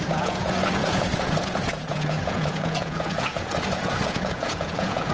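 1923 Ruston Hornsby IP 7 hp single-cylinder stationary engine running steadily with a quick, even beat.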